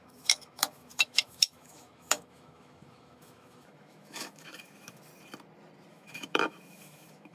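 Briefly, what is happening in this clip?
Clamps, tools and a wooden board being handled on a workbench: a run of sharp clicks, knocks and metallic clinks.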